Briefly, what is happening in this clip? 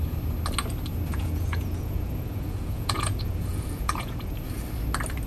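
Liquid condensate drain-line cleaner draining from an inverted plastic bottle into a PVC condensate drain pipe: irregular gurgles, drips and small crackles as the bottle empties.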